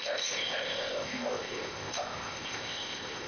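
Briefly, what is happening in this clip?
A few short metallic clinks, as of a refrigerant pressure gauge and its brass fitting being handled.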